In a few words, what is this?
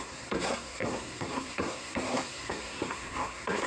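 stirring pan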